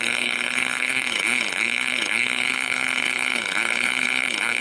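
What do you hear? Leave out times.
RYTM 2.5cc model diesel engine with a 9x6 propeller running flat out on a test stand, a steady high-pitched buzz.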